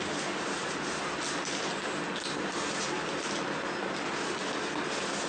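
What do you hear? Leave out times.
Paper being folded and creased by hand into a wrapper around a greeting card: soft rustling with scattered sharp crackles as the flaps are pressed down, over a steady background hiss.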